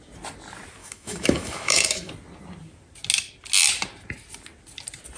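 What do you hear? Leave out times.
Ratcheting crimp tool clicking as it is squeezed to crimp a fitting onto blue compressed-air tubing.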